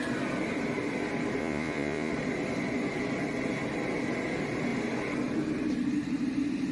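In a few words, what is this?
gas burner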